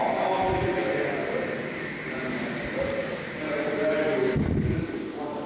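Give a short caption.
DEVE hydraulic elevator running between floors, with a faint steady whine.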